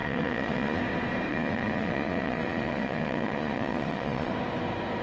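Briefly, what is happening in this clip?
NSB El 18 electric locomotive and its passenger train running along the platform: a steady electrical hum with a few held tones over rolling noise, slowly fading as the train draws away.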